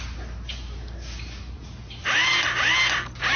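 Small electric motor whirring in two short spurts that rise and fall in pitch past the halfway point, then a steadier whir near the end, over a low steady hum.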